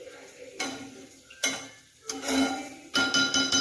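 Flat spatula scraping and stirring masala-coated chicken pieces in a frying pan, with a quick run of about five sharp, ringing taps on the pan about three seconds in.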